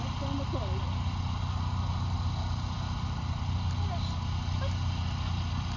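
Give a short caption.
Steady low hum of outdoor background noise, with faint distant voices now and then.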